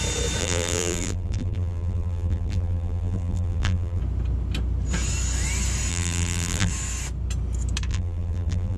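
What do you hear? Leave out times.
Ryobi ONE+ cordless drill/driver backing out bracket screws in three short runs, its motor whine rising as it spins up and falling as it slows. Underneath is a steady low rumble.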